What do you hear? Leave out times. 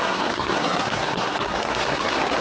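Heavy freezing rain hitting the fly of a NatureHike Vik tent, heard from inside: a steady hiss dense with many sharp individual taps.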